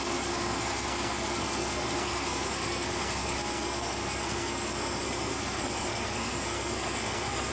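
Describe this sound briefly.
Cummins heavy-truck diesel engine idling steadily, a constant low hum with a held mid-pitched drone.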